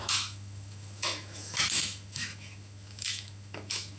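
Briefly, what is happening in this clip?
Irregular sharp plastic clicks and knocks, about eight of them, from handling a disassembled Nilfisk G3 pressure-washer spray gun and a hand tool on a table.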